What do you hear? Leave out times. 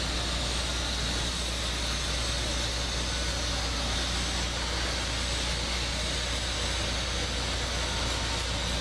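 TIG welding the cap pass on a steel pipe joint: a steady drone of low hum and high hiss from the welding arc and welding machine, unbroken and even in level.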